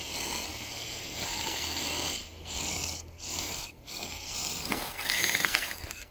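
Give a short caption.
Radio-controlled truck's electric drivetrain whirring as it drives in snow.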